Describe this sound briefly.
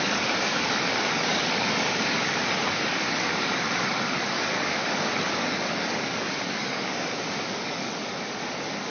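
Pacific Ocean surf breaking and washing up the beach in a steady rush of foam and water.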